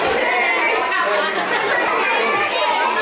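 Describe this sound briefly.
Crowd chatter of children and parents: many voices talking at once in a steady hubbub, with no one voice standing out.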